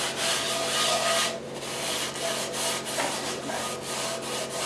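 Regular table salt scrubbed around the inside of a Lodge cast iron skillet with a folded paper towel: a gritty rubbing in repeated strokes. The salt is soaking up the grease and grime left in the pan.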